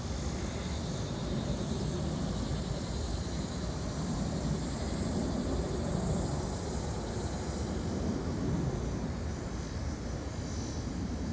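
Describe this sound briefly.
Distant Boeing 737-700 airliner on approach passing overhead.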